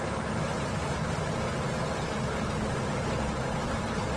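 A steady, even rushing noise with a faint low hum beneath it, unchanging throughout.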